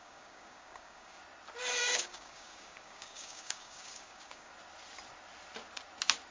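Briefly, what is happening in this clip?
HP Color LaserJet Pro CP1525n colour laser printer running an envelope through and out of its output slot: irregular light mechanical clicks and ticks.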